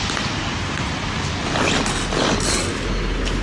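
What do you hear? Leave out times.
Pull-cord manual food chopper mincing onion.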